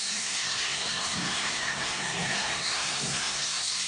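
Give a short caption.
Steam locomotive with a loud, steady hiss of escaping steam.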